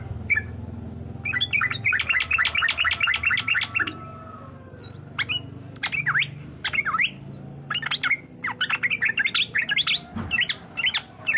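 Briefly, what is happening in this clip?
Yellow-vented bulbul (trucukan) giving its rapid chattering 'riwik' call.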